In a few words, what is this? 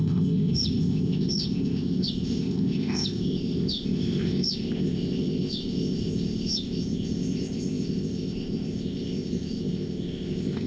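bird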